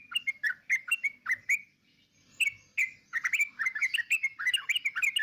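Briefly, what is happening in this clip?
Yellow-vented bulbul singing.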